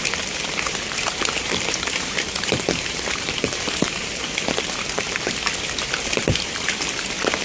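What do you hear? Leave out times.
Steady rain: a soft hiss with individual raindrops striking a surface as scattered, irregular sharp taps.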